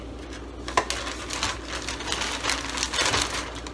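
Clear plastic bag crinkling and rustling as pancakes are handled in it, with a sharp click about a second in.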